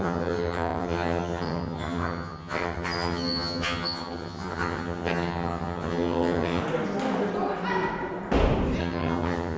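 Celluloid-type table tennis balls clicking and pinging off paddles and tabletops in rallies, the hits coming irregularly, some close and some from neighbouring tables, over the steady chatter of people in the hall.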